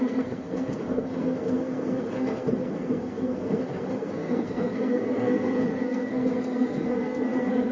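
A Uijeongbu Light Rail rubber-tyred automated car running along its elevated guideway, heard from inside the car: a steady rumble with a constant electrical hum. A thin higher whine grows stronger about halfway through.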